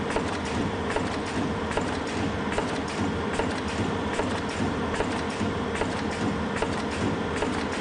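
Multi-track sachet packing machine running in automatic at 74 packs a minute: a steady mechanical clatter of frequent clicks over a constant hum.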